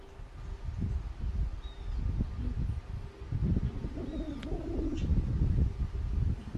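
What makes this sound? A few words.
wind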